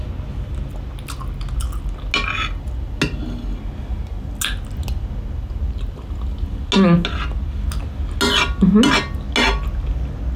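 Close-miked eating of angel cake in custard: a metal spoon clicks and scrapes on the plate, with wet chewing. A few short hummed sounds from the eater come about two-thirds of the way in.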